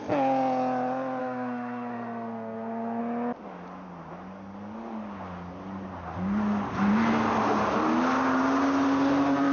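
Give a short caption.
Historic rally cars passing one after another at full throttle on a snowy stage, their engines revving high, the pitch climbing and dropping with each gear change.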